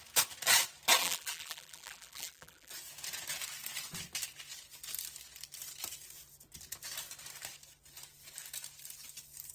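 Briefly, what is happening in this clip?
Kitchen handling sounds: plastic and paper crinkling and rustling, with scattered small clicks.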